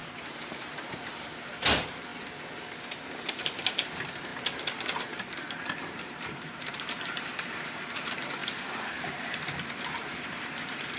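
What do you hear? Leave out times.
Model railroad freight cars rolling past, their wheels clicking over rail joints and turnouts in irregular runs over a steady running noise.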